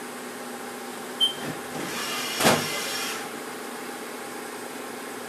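Haas SL-30 CNC lathe running with a steady hum. A sharp click comes about a second in, then a short whirring rush swells, peaks and stops about a second later as the tool turret moves.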